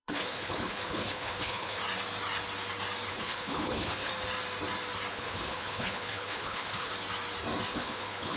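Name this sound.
vacuum cleaner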